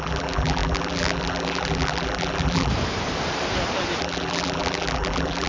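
Shallow mountain stream running over stones, a steady rushing, with wind buffeting the microphone in low gusts.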